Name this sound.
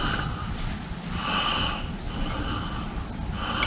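breathing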